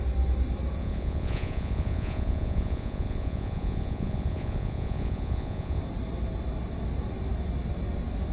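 Electric drive carriage of a retractable stadium roof running along its steel rail during a speed test: a steady mechanical rumble of geared motor and steel wheels on rail. A few light clicks come about one and a half to two and a half seconds in.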